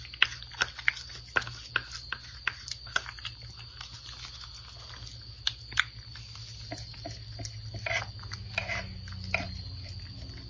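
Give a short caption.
A cat eating wet canned food from a ceramic dish: quick, irregular chewing clicks.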